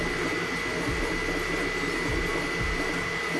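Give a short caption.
Elegoo FDM 3D printer running a print.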